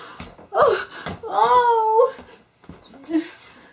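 A high-pitched voice whimpering and wailing without words, two drawn-out cries that slide up and down in pitch, followed by fainter sounds.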